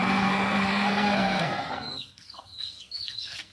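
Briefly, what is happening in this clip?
Moulinex countertop blender running, blending chopped coconut with water into a milky slurry.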